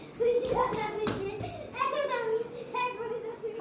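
Children's excited high-pitched shouting and laughter, with a woman laughing along. A single sharp impact sound cuts through about a second in.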